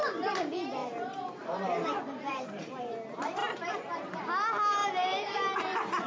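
Group of children chattering and calling out in a room, with one child's voice rising loudly about four seconds in.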